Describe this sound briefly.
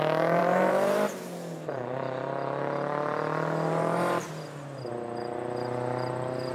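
Car engines running on a race circuit. Two cars pass in short noisy swells.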